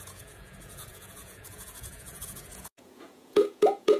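Toothbrush scrubbing teeth: a faint, rapid scratching for about three seconds. Near the end, three short vocal sounds.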